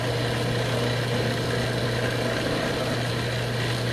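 Food processor motor running steadily with a constant hum as its blade works flour and boiling water into a crumbly dough.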